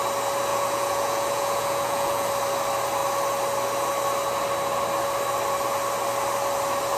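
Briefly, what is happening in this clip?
Earlex 5500 HVLP paint sprayer running.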